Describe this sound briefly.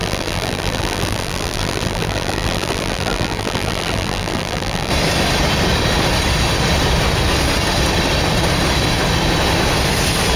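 Norfolk Southern freight train's covered hopper cars rolling steadily past close by, steel wheels clattering on the rails.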